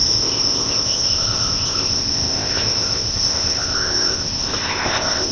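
A steady, high-pitched insect trill, with a few faint clicks near the end.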